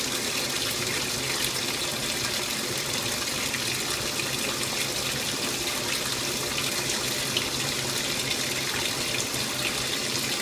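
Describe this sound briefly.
Old Magic Chef top-load washer agitating a load in water: steady churning and splashing, with a faint steady hum beneath.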